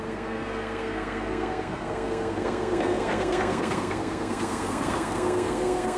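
A street tram passing close by on its rails, loudest about two and a half to four and a half seconds in, with clicking from the wheels on the track. A steady humming tone fades out partway through.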